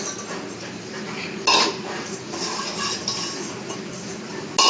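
Stainless steel bowl clinking against a stainless steel pot as lumps of jaggery are tipped in: two sharp metallic clinks, one about one and a half seconds in and the other near the end.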